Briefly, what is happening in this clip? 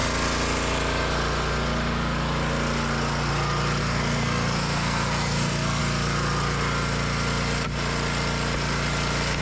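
Zero-turn riding mower's engine running steadily.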